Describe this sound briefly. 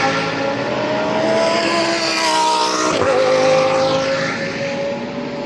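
GT3 race cars accelerating hard past one after another, each engine climbing in pitch through the gears with a sharp drop at every upshift, swelling and fading as it goes by.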